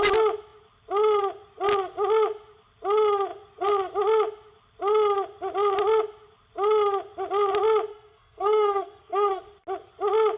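An owl calling over and over in short, arching hoots, about one or two a second and often in pairs. A few sharp clicks come in between the calls.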